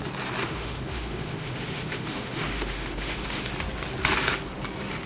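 Clear plastic packaging bag crinkling and rustling as it is handled and opened, with a louder burst of crinkling a little past three and a half seconds in.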